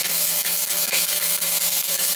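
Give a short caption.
Stir-fry sizzling in a metal wok, with the spatula scraping and clicking against the pan as eggplant, minced pork and Thai basil are tossed.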